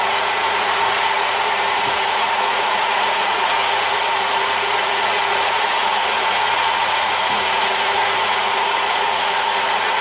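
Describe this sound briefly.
CNC-mounted trim router spinning at about 10,000 rpm while its 2 mm bit cuts plywood at a slow feed: a loud, steady motor whine with a high tone over the noise of the cut, without change throughout.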